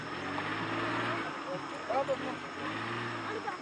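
A large vehicle's engine revs twice, each time rising and falling in pitch over about a second, with a crowd's voices in between.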